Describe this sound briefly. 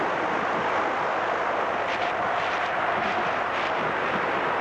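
Steady rushing of wind through forest trees, loud and unbroken, with a few short, faint high calls that rise above it now and then.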